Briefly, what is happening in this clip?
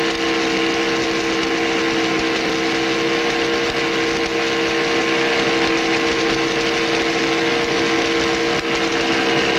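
Small electric motor of a tabletop molecule-motion model running steadily at its highest setting, a hum with two strong steady notes, while small plastic balls rattle about inside the box.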